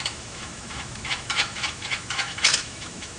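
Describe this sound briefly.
Scattered light metallic clicks and taps of bolts and Nylock lock nuts being fitted by hand to a metal underbody suspension brace.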